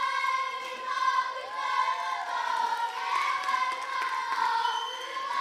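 Children's kapa haka group singing a Māori waiata together in unison, many young voices at once, loud and continuous.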